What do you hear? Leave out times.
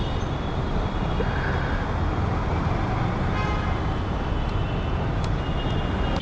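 Motorcycle riding in traffic: a steady engine and road rumble.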